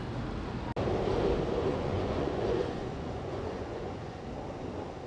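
Busy city street noise, a steady rumble of traffic. It cuts out for an instant about half a second in, then a louder passing-vehicle rumble swells and slowly fades.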